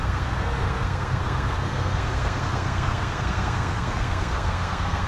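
Steady rushing of a stream's current, an even wash of noise with a strong low rumble.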